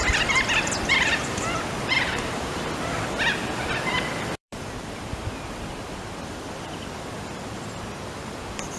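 Small birds chirping in quick short calls over a steady hiss for the first four seconds or so; after a brief cut only the steady hiss remains.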